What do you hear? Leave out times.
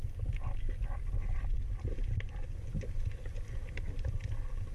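Underwater sound picked up by a hand-held camera in its waterproof housing: a steady low, muffled rumble of moving water with scattered faint crackling clicks.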